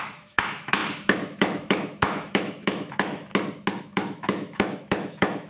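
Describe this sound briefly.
Hammer blows on a wooden board set against a concrete wall.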